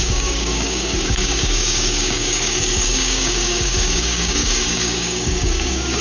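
Beef tenderloin and venison backstrap sizzling steadily as they sear in a smoking-hot cast iron grill pan.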